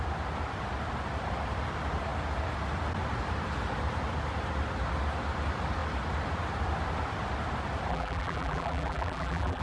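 Steady outdoor ambient noise: a constant low rumble under an even hiss, with no distinct events.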